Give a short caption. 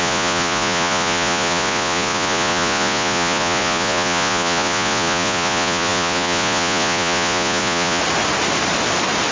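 Water rushing over rocks in a shallow cascade.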